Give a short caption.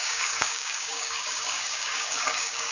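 Pork steak frying in hot oil in an aluminium wok: a steady sizzle with a few small pops.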